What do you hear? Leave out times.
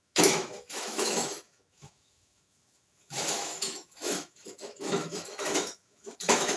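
Metal hand tools clinking, rattling and scraping in irregular bursts as hex keys are handled and tried on the gearbox casing bolts.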